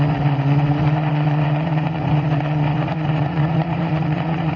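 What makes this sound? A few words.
quadcopter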